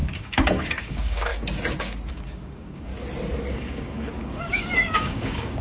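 A few short knocks in the first two seconds, then a kitten meowing once near the end, with another meow starting just as it ends, as the kittens wait for a plate of food.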